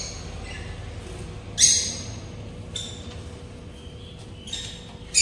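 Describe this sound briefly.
Small parrots squawking.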